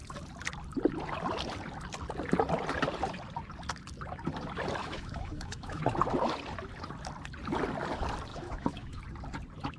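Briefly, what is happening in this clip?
Kayak paddling.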